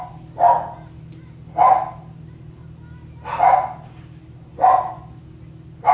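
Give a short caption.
A dog barking repeatedly.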